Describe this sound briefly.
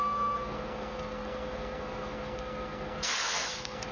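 Steady drone of the ferry's engines and onboard machinery.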